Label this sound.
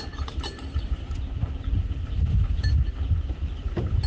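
dishes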